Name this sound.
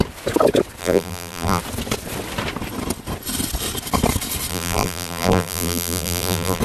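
blowtorch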